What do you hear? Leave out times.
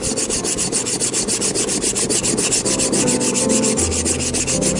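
Steel santoku blade scraping back and forth on a wet, coarse whetstone, thinning the blade.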